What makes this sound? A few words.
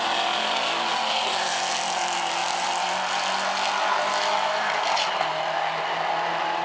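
race car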